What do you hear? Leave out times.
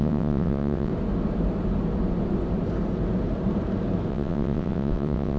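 Steady low hum inside a car's cabin from its engine idling while stopped at a light, with the wash of cross traffic passing outside.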